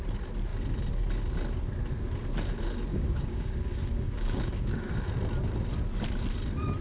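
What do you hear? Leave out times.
Wind buffeting the microphone of a bicycle-mounted GoPro, mixed with the bike's tyres rolling over rough asphalt: a steady, heavy low rumble.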